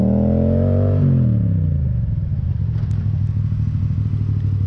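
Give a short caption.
Yamaha MT-07's parallel-twin engine through an Akrapovic exhaust, running at low revs.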